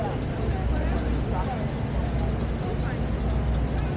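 Busy city street ambience: a steady low rumble of traffic under the indistinct chatter of people nearby.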